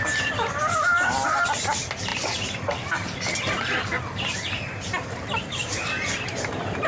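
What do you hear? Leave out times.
Flock of desi chickens clucking while they feed, mixed with many short clicks.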